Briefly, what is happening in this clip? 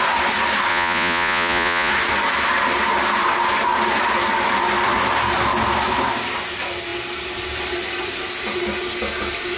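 Toilet flushing.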